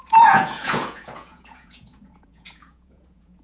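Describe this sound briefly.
Water splashing and sloshing as a Mickey Mouse plush is plunged into a swimming pool.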